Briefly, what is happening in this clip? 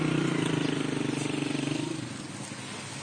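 A motor vehicle engine running.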